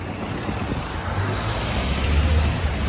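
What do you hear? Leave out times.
Outdoor street ambience with wind buffeting the microphone in low, irregular rumbles.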